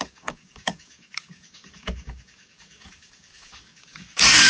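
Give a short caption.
Ridgid cordless drill/driver driving wood screws into pine blocks, in about nine short bursts of the motor with pauses between them.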